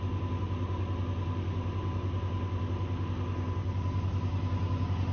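Motor boat engine running under way, a steady low drone with a quick, even pulse, over a rushing hiss of wake and air. A thin steady whine sits above the drone.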